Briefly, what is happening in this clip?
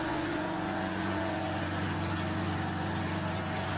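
Industrial tube ice machine running with a steady mechanical hum and whine.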